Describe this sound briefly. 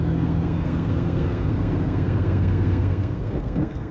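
Heavy truck's diesel engine running under way, heard from inside the cab.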